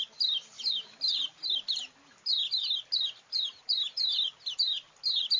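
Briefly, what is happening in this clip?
A flock of kecial kuning (white-eyes) chattering: rapid runs of short, high, downward-slurred chirps from many birds at once, almost without pause.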